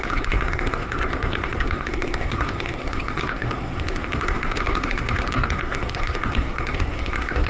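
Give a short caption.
Continuous fast typing on a KBD67 Mkii 65% mechanical keyboard with lubed Gateron Yellow linear switches, a brass plate and PBT keycaps: a dense run of keystroke clacks.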